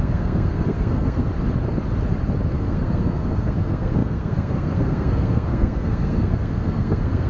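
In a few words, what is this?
car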